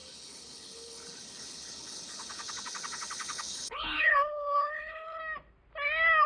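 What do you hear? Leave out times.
A steady hiss.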